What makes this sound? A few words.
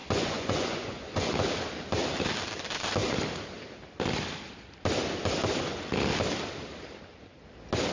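fireworks cake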